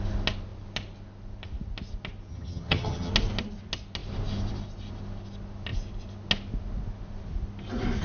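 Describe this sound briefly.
Chalk writing on a blackboard: a series of sharp taps and clicks as the chalk strikes and scrapes the board, over a steady low electrical hum.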